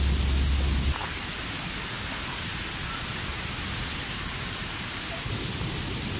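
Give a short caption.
Insects chirring steadily in a high, continuous trill.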